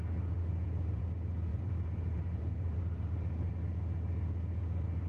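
Car engine idling, a steady low hum heard from inside the cabin.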